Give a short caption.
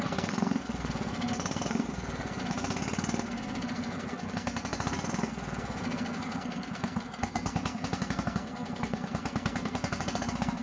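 Single-cylinder air-cooled engine of an old Bolens garden tractor running on its own with the air filter off, back to life after sitting over 25 years. Its pace rises and falls slightly, and the owner wonders if it is still getting too much gas.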